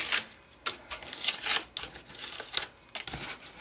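Cut cardstock pieces being peeled off a sticky Cricut cutting mat and handled, making irregular papery rustles, scrapes and soft peeling crackles.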